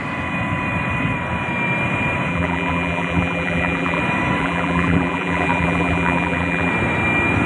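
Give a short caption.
Heavy road-construction machinery running steadily under load.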